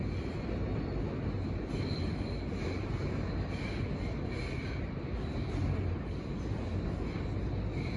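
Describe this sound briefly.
R160 subway car running at speed through a tunnel, heard from inside: a steady, loud rumble of steel wheels on rail.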